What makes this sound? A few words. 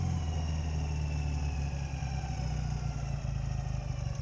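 motorcycle engine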